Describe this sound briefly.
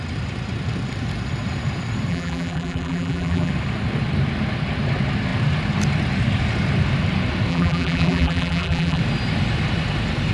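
Freight train wagons rolling along the track.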